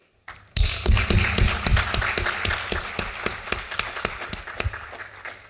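Audience applauding. It starts just under a second in, with single claps standing out, and fades away near the end.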